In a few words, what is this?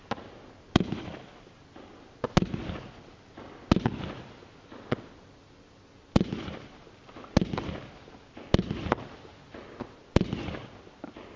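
firework cake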